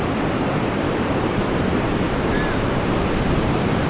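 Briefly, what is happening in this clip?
Surf from a big hurricane swell breaking, a steady rushing wash of waves that shifts abruptly in tone a couple of times.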